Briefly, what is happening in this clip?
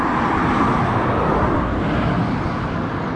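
Road traffic noise.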